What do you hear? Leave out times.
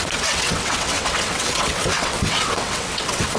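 Small puppies' paws and claws pattering and scrabbling on a wooden floor as they shuffle and push against each other, with many irregular light clicks.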